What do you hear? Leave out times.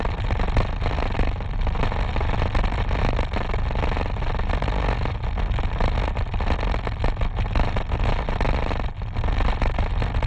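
Wind rushing over a handlebar-mounted camera's microphone on a moving road bike: a loud, steady rumble and hiss.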